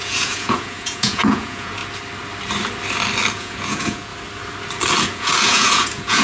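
Kitchen knife cutting through a fresh sardine on a wooden cutting board as the fish is opened flat along its backbone: quiet scraping strokes, a sharp knock about one and a half seconds in, and a longer scratchy cut near the end.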